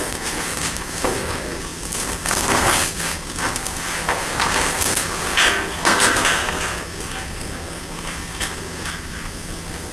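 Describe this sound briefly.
Light metallic clinks, taps and scrapes of a thin metal profile and hand tools being handled and measured.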